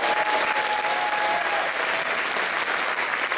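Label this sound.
applause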